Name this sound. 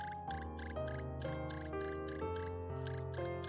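insect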